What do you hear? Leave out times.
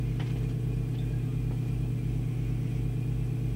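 Steady low mains hum, with a ladder of overtones above it, from a powered-up Heathkit HW-12A valve transceiver, its PS-23 power supply and the mains transformers feeding it at half voltage.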